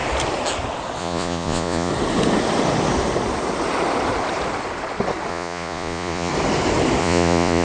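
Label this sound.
waves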